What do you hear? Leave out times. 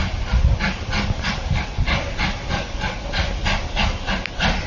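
Distant ex-South Australian Railways steam locomotive working up a grade.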